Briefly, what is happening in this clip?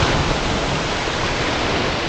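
Churning sea water washing steadily.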